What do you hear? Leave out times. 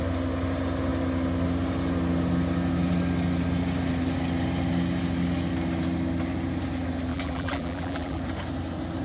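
New Holland tractor engine and Claas Rollant Uniwrap round baler-wrapper running together while baling hay, a steady mechanical drone.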